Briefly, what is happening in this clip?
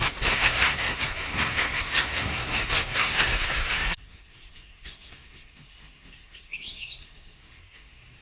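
Dry loose material poured from a woven plastic sack onto garden soil, a rushing hiss in two long stretches.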